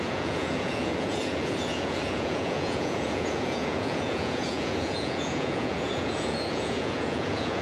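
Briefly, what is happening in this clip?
A heavy freight train of covered sliding-wall wagons rolls past, its wheels clattering over the rail joints with scattered high wheel squeaks on the curve.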